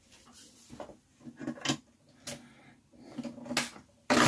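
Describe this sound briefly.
Tools and small parts being handled at a workbench: scattered light clicks and taps.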